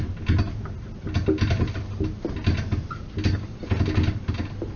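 Dry-erase marker squeaking and scratching on a whiteboard as words are written, in many short, irregular strokes.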